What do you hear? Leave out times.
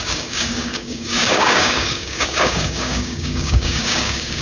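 Stacked soap-soaked sponges being squeezed into thick foam: soft wet squelches and the fizzy crackle of suds.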